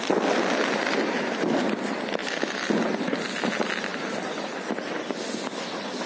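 Fireworks and firecrackers going off: a dense, continuous crackle of many small pops and bangs.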